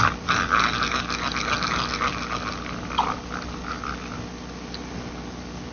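Fishing reel being cranked to reel in a hooked fish: a faint, fast whirring that fades away over about four seconds.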